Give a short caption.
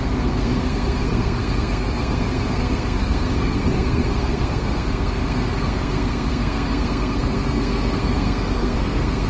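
MAN A20 Lion's City Ü bus engine idling steadily with the bus at a standstill, heard from inside the passenger cabin.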